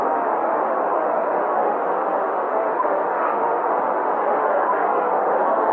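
Steady, muffled road and traffic noise heard from a car driving slowly towards an intersection, with a few faint short chirps about three and five seconds in.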